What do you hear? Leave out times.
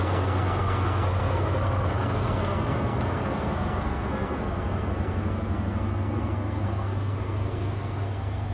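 InterCity 125 High Speed Train passing at speed behind its Class 43 diesel power car, with a steady engine drone.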